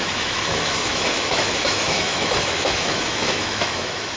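KiHa 20 series diesel railcar running along the track, its DMH17 diesel engine running steadily under the rumble of the wheels. The wheels clack over rail joints, the clacks coming in pairs about a third of a second apart.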